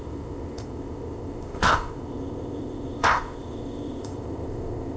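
Two sharp hand claps about a second and a half apart, clapped at a sound-sensor module to trigger a clap switch that turns on a relay-driven LED lamp.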